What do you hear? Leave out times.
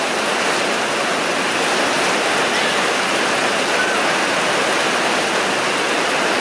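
Heavy rain falling steadily, a dense even hiss.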